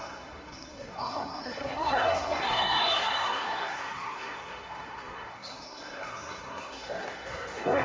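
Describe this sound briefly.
Volleyball match sounds in an echoing gymnasium: players calling and spectators talking throughout, with the ball being struck and hitting the floor.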